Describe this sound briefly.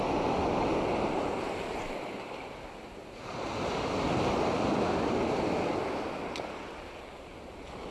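Sea surf breaking and washing up a sandy beach.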